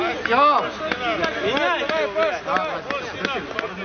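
Voices calling and shouting across an outdoor football pitch during play, with several short sharp knocks among them.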